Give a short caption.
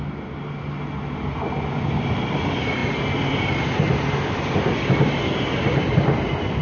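CRRC Sifang SFE-400 series electric multiple unit passing at speed: a rush of wheels on rails that grows steadily louder as it approaches, with a high whine that falls slightly in pitch as the train goes by.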